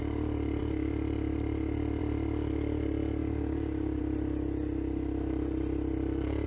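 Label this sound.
ATV engine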